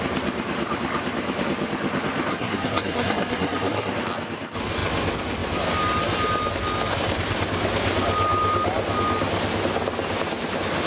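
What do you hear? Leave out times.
Kaman K-Max helicopter with twin intermeshing rotors, running with a steady rotor beat.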